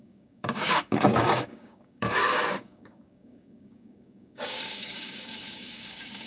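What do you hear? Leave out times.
A few short scrapes of chopped onion being gathered on a plastic cutting board.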